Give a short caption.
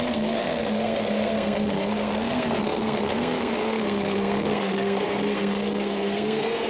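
Pro Stock pulling tractor's turbocharged diesel engine at full throttle dragging the sled.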